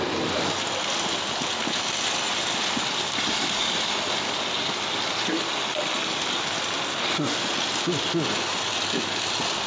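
Halibut collars sizzling on the grates of a gas grill: a steady hiss, with a few light clicks of a utensil against the grate.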